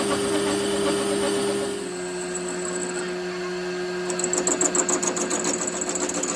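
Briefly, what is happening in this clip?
Metal lathe running with a heavy-truck engine crankshaft spinning in it: a steady motor hum with a fast rhythmic chatter as the cutting tool turns the crankshaft's broken end.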